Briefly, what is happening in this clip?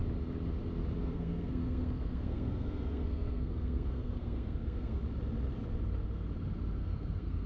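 Motorcycle engine running at road speed, heard on board over heavy wind rumble, its pitch rising and falling as the speed changes.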